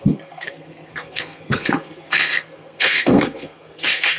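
Handling noise from a 3D-printed plastic blaster: a series of short, irregular scrapes and light knocks as the parts are moved about.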